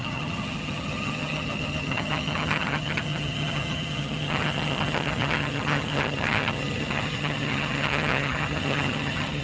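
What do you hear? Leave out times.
Honda CBR sport bike's engine running steadily at low revs as the bike rolls along slowly.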